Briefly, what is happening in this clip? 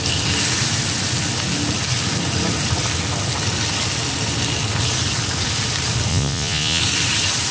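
Pork belly pieces and garlic sizzling and crackling in hot oil in a non-stick wok.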